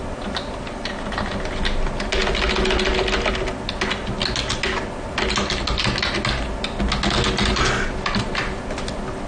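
Typing on a computer keyboard: runs of rapid keystrokes, each lasting about a second, with short pauses between them.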